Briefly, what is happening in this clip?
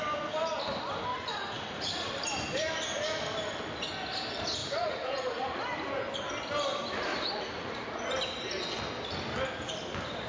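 Basketball game in a large gym: a ball dribbling on the hardwood court amid steady, indistinct shouting and chatter from players and onlookers.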